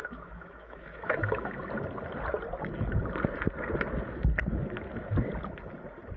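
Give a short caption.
Muffled water noise heard through a camera microphone held underwater: rushing, gurgling and sloshing with frequent irregular knocks and surges as the camera moves through the water.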